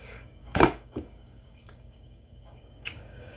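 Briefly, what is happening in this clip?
Close-up eating sounds of sticky, sauce-glazed fried chicken being torn by hand and chewed: a few short, wet smacks and clicks.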